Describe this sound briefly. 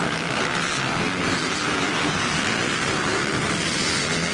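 Several motocross dirt bikes racing past on a grass-and-dirt track, a mix of four-stroke and two-stroke engines revving up and down through the gears.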